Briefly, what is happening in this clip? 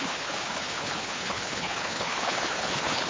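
A steady, even hiss with nothing else standing out: no motor whine, knocks or voices.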